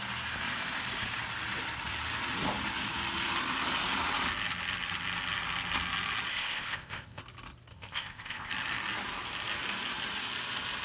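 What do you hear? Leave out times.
HO-scale Thomas the Tank Engine model locomotive running around the layout pulling a coal car: the steady whirr of its small motor and its wheels running on the rails.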